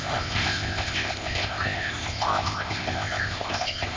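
Hooves of several carriage horses clip-clopping on a paved road, a quick uneven run of clops at about four or five a second, with voices of passers-by.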